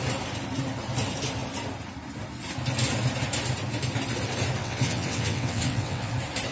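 An engine idling steadily, with short bursts of hiss over it, thickest around three to three and a half seconds in.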